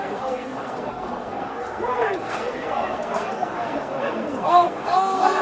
berlin, skalitzer straße: 1st may soundwalk (5) - the city, the country & me: 1st may soundwalk (5)
1st may soundwalk with udo noll
the city, the country & me: may 1, 2011